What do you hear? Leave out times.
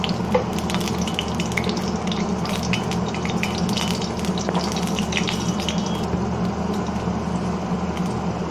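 Desi ghee heating in a metal kadhai, a steady faint sizzle with many small scattered crackles over a low steady hum.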